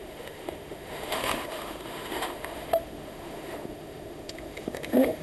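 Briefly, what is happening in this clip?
Low steady rush of river water with small splashes and rustles while a hooked rainbow trout is played and landed.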